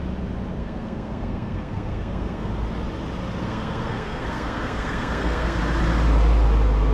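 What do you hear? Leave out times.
A motor vehicle passing close by on a city street over steady traffic noise.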